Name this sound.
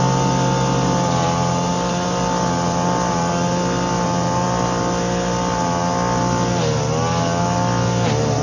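brush cutter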